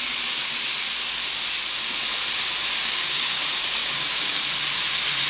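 N-gauge model train running on the layout's track: a steady hissing rattle of wheels on rail with a faint motor hum underneath.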